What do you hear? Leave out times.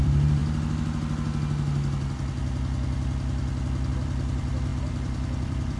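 BMW E46 320i straight-six running through a straight-piped exhaust. It idles steadily and is blipped a few times.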